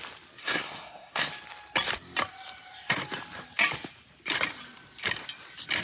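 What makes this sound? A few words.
chopping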